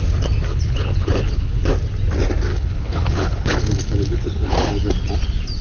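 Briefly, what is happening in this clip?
Outdoor woodland ambience: a steady wind rumble on the microphone and small birds chirping, with scattered crunches from footsteps and pushchair wheels on a gravel path. A faint voice is heard briefly.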